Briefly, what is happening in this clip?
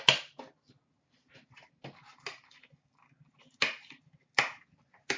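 Hands opening a trading-card box and handling the cards in clear plastic cases and their packaging.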